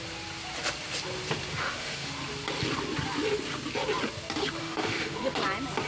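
A metal spatula stirring and scraping food in a large wok as it sizzles. Irregular sharp clinks of the spatula against the wok start about a second in.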